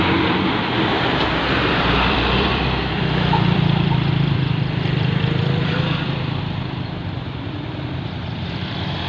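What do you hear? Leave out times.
Heavy diesel truck approaching and passing on a highway.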